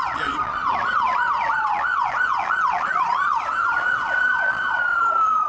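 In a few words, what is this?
siren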